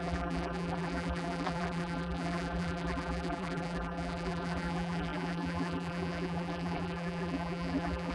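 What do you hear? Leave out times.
Lasko box fan running in a window: a steady rush of air over a low motor hum, with a thin steady high note above it and a few faint clicks.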